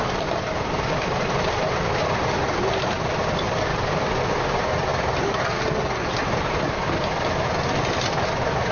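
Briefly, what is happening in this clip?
Soviet T-100 crawler bulldozer's 10.8-litre diesel engine running steadily as the machine crawls forward, with the steel tracks clanking.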